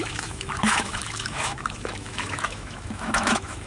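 Shallow muddy water splashing and sloshing as bare feet and hands stir through it, in irregular short splashes, with one sharp slap about a second in.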